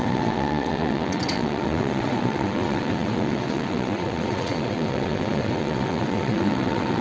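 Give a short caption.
Box punching machine running: a steady mechanical noise from its electric motor and drive.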